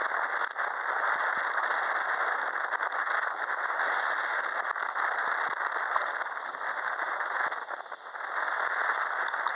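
Airbus A320-232's IAE V2500 jet engines running at low taxi power as the airliner turns onto the runway to line up: a steady, loud rushing noise with small crackles, dipping briefly about seven and a half seconds in.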